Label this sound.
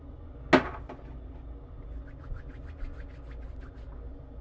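hands patting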